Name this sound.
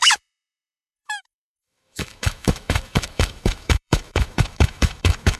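squeak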